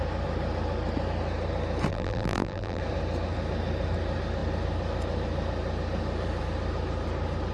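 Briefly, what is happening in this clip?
Tata Safari Storme diesel engine heard at the tailpipe, idling steadily just after a cold start.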